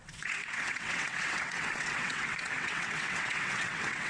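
Audience applause, starting just under half a second in and continuing steadily, right after the faint tail of a male choir's final held chord dies away.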